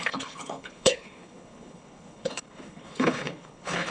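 Water pouring from an enamel jug into a plastic sprayer bottle, topping the spray mix up to a litre; the pour trails off within the first second. Just after that comes a sharp clink with a short ring as the enamel jug is set down, then light plastic clicks and rustling as the sprayer's pump head is fitted.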